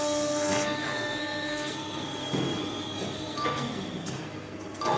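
Tilting bronze-melting furnace humming steadily with several held tones as it tips its crucible to pour molten bronze into a mould. A few short knocks and clatters come about two and a half, three and a half and five seconds in.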